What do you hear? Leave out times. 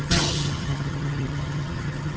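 Steady low rumble of a freight train passing a railroad crossing, heard from inside a stopped, idling car.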